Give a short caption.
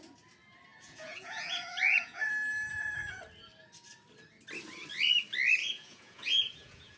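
Cockatiel chirping: short, loud, rising chirps, some single and some in quick runs of several.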